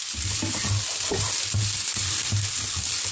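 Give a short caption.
King crab legs, onion and ginger sizzling in a hot nonstick frying pan while they are stirred and scooped out with utensils, with intermittent scrapes and knocks against the pan.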